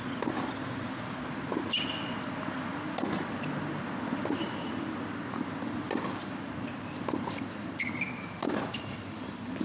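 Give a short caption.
Tennis rally.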